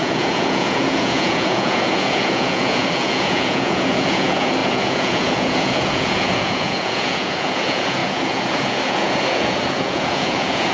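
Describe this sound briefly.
McDonnell Douglas MD-82 airliner's rear-mounted Pratt & Whitney JT8D turbofans running as the jet comes in, touches down and rolls out along the runway.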